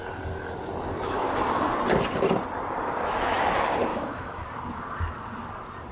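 Tesla Model Y front trunk being unlatched and its lid raised: a couple of sharp clicks about two seconds in and a lighter one near the end, over a soft rush of noise that swells and fades.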